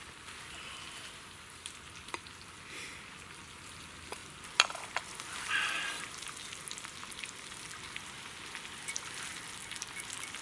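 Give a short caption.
Meat frying in a steel cooking disc over a campfire: a steady faint sizzle with scattered sharp clicks and crackles.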